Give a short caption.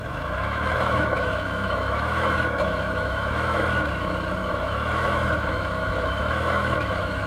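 Outboard mud motor on a jon boat running hard under load as the boat is forced through shallow mud.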